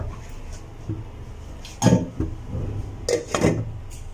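Glass lid being set on a metal cooking pot of boiling dal: a sharp clink against the rim about two seconds in, then two more clinks close together near the end as it settles.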